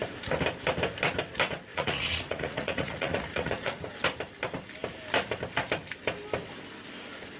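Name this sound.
frying pan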